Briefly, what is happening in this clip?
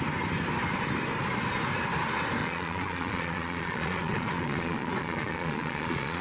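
A Rajdhani Express of LHB coaches rushing past at speed.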